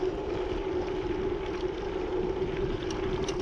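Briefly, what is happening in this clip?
Mountain bike rolling along a dirt trail: wind buffeting the handlebar-mounted camera's microphone over tyre noise on the dirt, with scattered clicks and rattles from the bike.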